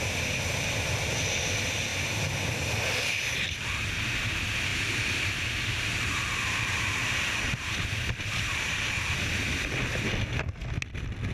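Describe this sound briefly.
Wind rushing over a helmet camera's microphone in skydiving freefall, a loud, steady roar.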